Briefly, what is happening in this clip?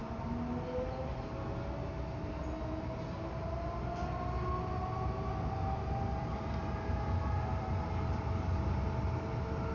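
MTR M-Train electric multiple unit accelerating, heard from inside the car: the traction motors whine in several tones that rise steadily in pitch, over a steady electrical hum and a low rail rumble that grows slowly louder.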